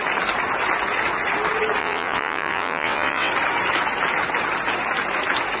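Large audience applauding steadily, dense and sustained clapping from many hands.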